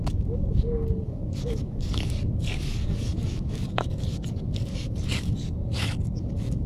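A wooden stick stirring and scraping a mound of rice and cat food on a sheet of corrugated cardboard, in short irregular scrapes.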